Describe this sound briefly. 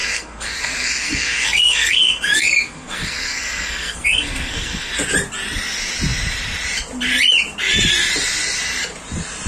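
Young cockatiel giving quick runs of short, rising chirping calls, the repeated food-begging calls of a hand-fed chick at feeding time.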